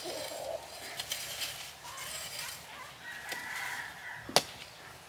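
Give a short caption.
A long-handled digging tool chopping into sandy soil.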